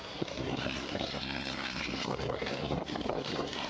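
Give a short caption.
Engine and propeller of a single-engine aerobatic plane running continuously as it flies an aerobatic manoeuvre overhead.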